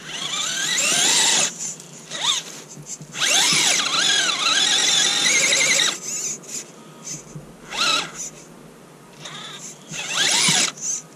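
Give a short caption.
Brushed electric motor of a small Axial UTB18 Capra RC crawler on a 3S battery, whining in repeated bursts as the throttle is worked. The pitch rises and falls with each burst, and there are short gaps between them.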